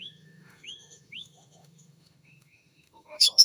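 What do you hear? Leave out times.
Greater green leafbird (cucak ijo) singing.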